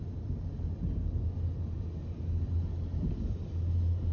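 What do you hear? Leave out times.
Steady low road rumble inside a moving car.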